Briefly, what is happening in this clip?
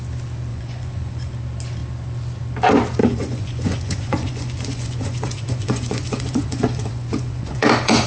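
Scattered small clicks, scrapes and taps of hand work with a screwdriver on the door-lock assembly of a Hermle Z206A centrifuge, as the broken lock is being taken out.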